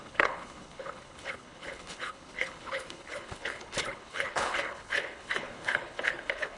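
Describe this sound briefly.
Light metallic clicks and ticks from the steel parts of a Kitagawa QCRL collet chuck being fitted and turned by hand.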